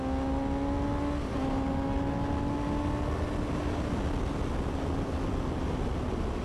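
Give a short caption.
Kawasaki Ninja ZX-6R inline-four sport-bike engine heard from the rider's seat under heavy wind rush. It cruises at a steady pitch.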